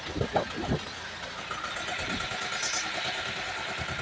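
Outrigger bangka's engine running steadily under way, with a thin steady whine that comes in about two seconds in.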